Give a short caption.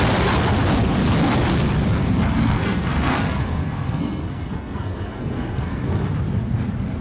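F/A-18 Hornet's twin jet engines at takeoff power, a loud roar with crackle as the fighter lifts off and climbs away.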